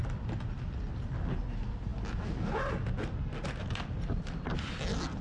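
Zipper on a hard-shell suitcase being pulled along the case, in several short scratchy runs, with light knocks of the case being handled.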